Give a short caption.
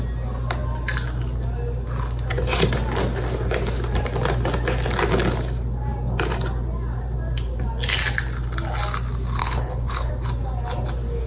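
Potato chip bag crinkling in irregular bursts as a hand reaches in, with chips crunched and chewed between the rustles. A steady low hum runs underneath.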